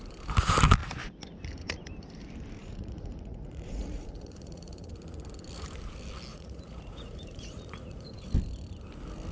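Spinning reel being cranked steadily to retrieve line, a fine ticking whir from the rotor and gears. A loud brief handling noise comes about half a second in, and a low thump near the end.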